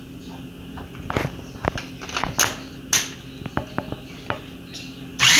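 A few light clicks and knocks, then near the end an electric mixer switches on suddenly and runs loudly with a steady whirring noise.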